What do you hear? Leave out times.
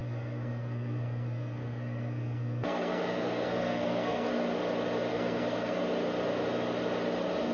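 Carpet-cleaning extraction machine running, a steady mechanical hum.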